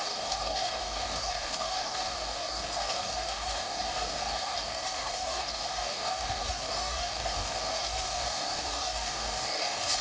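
Vegetables in a little water sizzling and bubbling steadily in a covered frying pan, a steady simmer under the metal lid.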